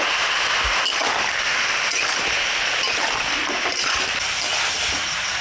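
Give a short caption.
A splash of water hitting hot oil and spices in a wok hisses and sizzles loudly, the sizzle slowly dying down. A metal spatula scrapes and clinks against the pan now and then as the pieces are stirred.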